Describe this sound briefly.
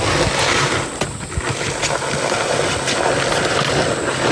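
Plastic bag of feed corn crinkling and rustling as a hand tugs at its sewn top strip to open it.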